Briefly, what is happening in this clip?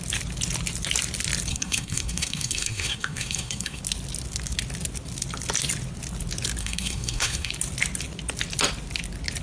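Wet, water-soaked soap being squeezed and crumbled by hand: a steady, irregular wet crackling and squishing.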